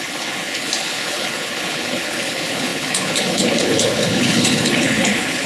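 Hedgehog chewing soft fruit: wet smacking clicks, a single one early and a quick run of them about halfway through, over a steady background hiss.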